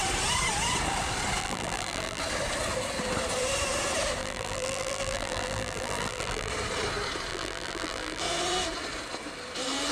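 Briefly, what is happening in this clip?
Electric dirt bike's motor whining as it is ridden, its pitch rising and falling with the throttle, over a steady low rush of noise.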